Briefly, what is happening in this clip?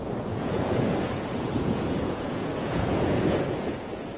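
Rough sea breaking against a stone sea wall.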